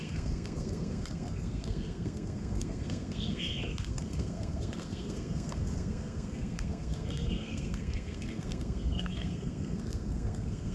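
Small twig campfire crackling, with many sharp pops and clicks as it catches, over a low steady rumble. A few short bird chirps come in every few seconds.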